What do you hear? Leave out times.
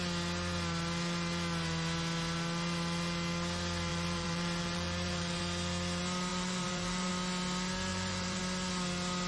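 High-pressure sewer-jetting nozzle blasting water jets inside a drain pipe at a manhole: a loud, steady spray hiss over an even droning hum.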